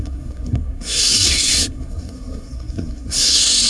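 Barn owl nestlings hissing: two long, noisy hisses of about a second each, the first about a second in and the second near the end.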